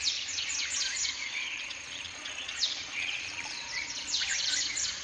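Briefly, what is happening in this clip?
Rainforest ambience of calling birds and insects.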